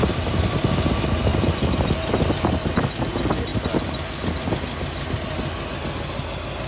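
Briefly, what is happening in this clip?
1958 Cadillac's 365 cubic-inch V8 running just after being fired up for the first time since its water pump was replaced.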